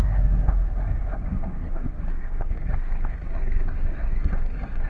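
Lorry's turn indicator ticking steadily, about two and a half ticks a second, over the low rumble of the lorry's engine heard from inside the cab.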